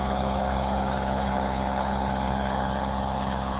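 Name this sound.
power sprayer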